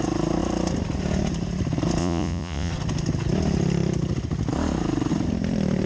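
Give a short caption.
Dirt bike engine heard from on board the rider's own bike, revving up and down continuously as it is ridden along a rough wooded trail, with rattling and clatter from the bike over the bumps.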